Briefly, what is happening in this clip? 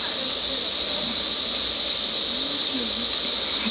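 Steady high-pitched chorus of insects chirring in the evening.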